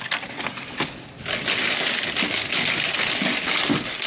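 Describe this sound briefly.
Plastic shrink-wrap crinkling as water bottles are pulled one at a time from a case, with light knocks as the plastic bottles are set upright in a soft-sided cooler bag.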